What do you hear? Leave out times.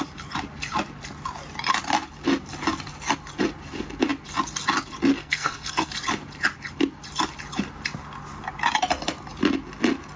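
Thin ice cubes being bitten and chewed.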